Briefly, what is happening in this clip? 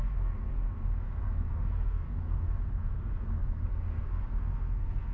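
Car driving along a city street: a steady low rumble of road and engine noise.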